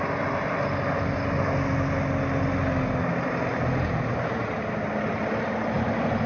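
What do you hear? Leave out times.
John Deere 6120E tractor's four-cylinder diesel engine running steadily, its pitch shifting a little as it moves.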